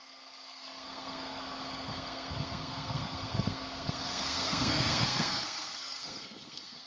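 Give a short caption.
Hyundai Santro hatchback's engine running as the car pulls away over dry dirt ground.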